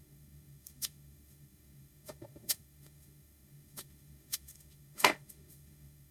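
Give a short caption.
Soft butter slime (light air-dry clay) squeezed and kneaded in a small plastic tub, giving scattered faint clicks and small pops.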